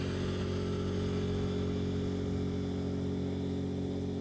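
Outboard motor of a small aluminium boat running steadily at cruising speed, a constant low hum heard from on board.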